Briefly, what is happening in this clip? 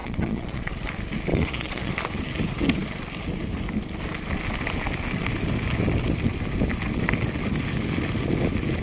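Steady wind noise on the microphone over the rolling rumble of a bicycle being ridden.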